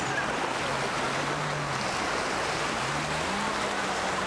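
Small waves washing in the shallows over the hum of a jet ski engine, whose pitch rises about three seconds in.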